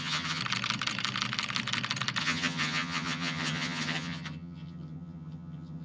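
Anchor windlass hauling in chain: a rapid, even clatter of chain links clicking over the gypsy, stopping about four and a half seconds in and starting again briefly near the end, over a steady low engine hum.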